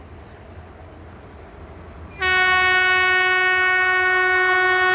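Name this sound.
train horn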